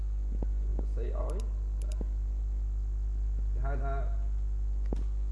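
Loud, steady low electrical mains hum on the recording, with two brief snatches of a voice speaking and a few faint clicks.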